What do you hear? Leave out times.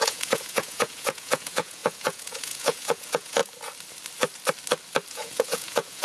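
Cleaver chopping fresh coriander on a wooden cutting board.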